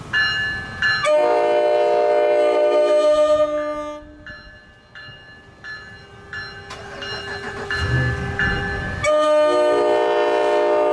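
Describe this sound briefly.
NJ Transit train horn sounding two long blasts of a multi-tone chord.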